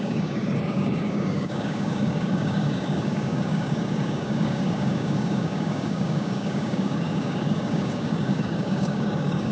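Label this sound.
motor hum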